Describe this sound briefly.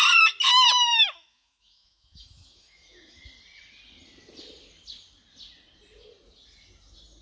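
Rosecomb bantam roosters crowing.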